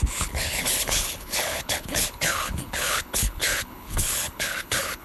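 A person making breathy, hissing mouth sounds in short bursts, like whispered beatboxing, about three a second.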